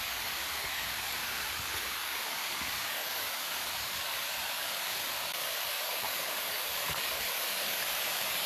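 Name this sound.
waterfall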